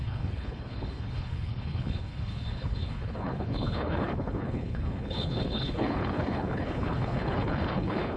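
Wind buffeting the microphone over steady road and engine rumble from a vehicle on the move, louder in the second half. A few short high tones break through along the way.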